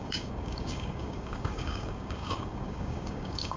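Clear slime being stirred with a plastic spoon in a glass cup: one sharp click just after the start, then scattered soft sticky squelches and clicks that grow busier near the end.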